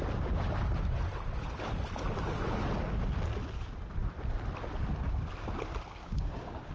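Strong wind buffeting the microphone over small waves washing up onto a sandy beach, with a couple of brief light clicks.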